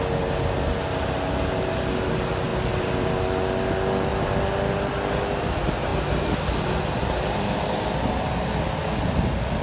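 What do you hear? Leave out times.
Engine and road noise of a vehicle driving in city traffic, heard from on board: a steady low rumble.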